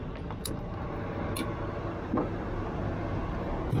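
Four sharp metal clinks of a cooking ladle against a wok, spread over a few seconds, the last the loudest, over a steady background hum.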